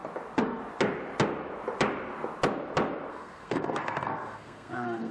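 Claw hammer striking the top rail of a pine planter-box frame: about seven sharp blows, roughly two a second. They are followed about three and a half seconds in by a quick run of lighter taps.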